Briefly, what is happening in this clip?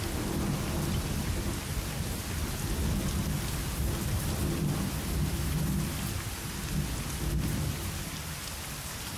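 Thunderstorm: rolling thunder over a steady hiss of rain.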